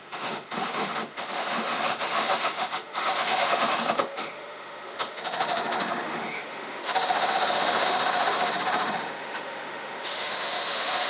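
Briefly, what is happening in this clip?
A half-inch gouge cutting a spinning Oregon madrone yoyo half on a Record Power Herald wood lathe.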